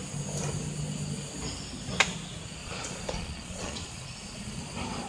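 Outdoor background with a steady insect buzz and a low drone underneath, broken by one sharp click about two seconds in and a fainter tick a second later.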